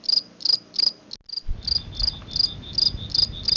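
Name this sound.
cricket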